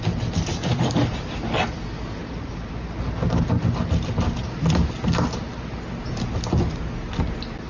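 Knife cutting through a whole roasted pork belly with its browned crust on a cutting board, held with metal tongs: a run of irregular crunching cuts and sharp knocks of the blade on the board, the loudest a little after five seconds and again near seven seconds.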